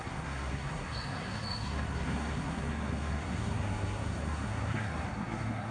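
Road traffic noise with a motor vehicle engine running steadily, its low hum growing stronger about one and a half seconds in.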